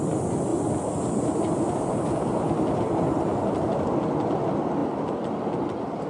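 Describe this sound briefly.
A 7¼-inch gauge miniature steam locomotive hauling a train of passenger carriages past, its wheels rumbling and clicking over the rail joints. There is a high hiss as it approaches.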